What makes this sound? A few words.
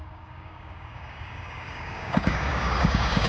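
train horn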